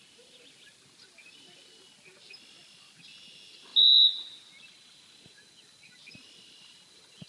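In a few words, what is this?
dog whistle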